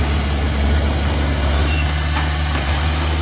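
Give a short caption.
Heavy diesel engine of earthmoving machinery running steadily with a deep drone, swelling slightly in loudness a few times.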